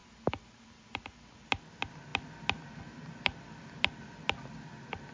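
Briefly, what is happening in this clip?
Stylus tip tapping and clicking on a tablet's glass screen while handwriting.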